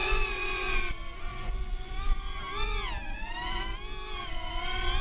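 Happymodel Mantis 85 micro FPV quadcopter in flight: its brushless motors and propellers whine, the pitch sliding up and down as the throttle changes and dipping sharply about two and a half seconds in. Wind rumbles on the microphone underneath.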